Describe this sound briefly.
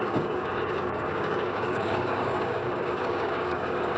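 Metal lathe running steadily, its spindle and gearing giving a constant mechanical hum with whine.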